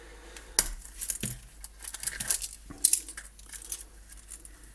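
Steel chain handcuffs clinking and clicking as they are handled, a scattered series of sharp metallic clinks with light rattling in between.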